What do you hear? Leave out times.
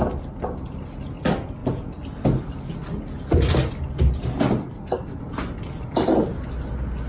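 Scattered light clinks and knocks of dishes being handled while cat food is readied.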